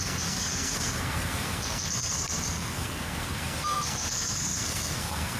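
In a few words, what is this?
animal calls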